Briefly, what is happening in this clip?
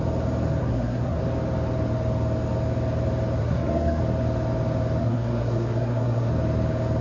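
Cessna 182R Skylane's six-cylinder Continental O-470 engine and propeller running steadily in flight, heard as a constant drone inside the cockpit.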